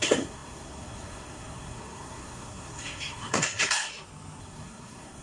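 Onion fritters deep-frying in hot coconut oil in a wok, a steady sizzle, with clinks of kitchenware against the pan right at the start and a quick run of them about three to four seconds in.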